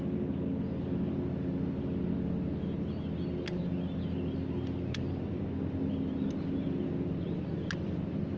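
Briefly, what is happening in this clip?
Steady low motor hum made of several held tones, with a few sharp clicks.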